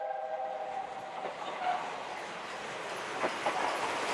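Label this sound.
steam train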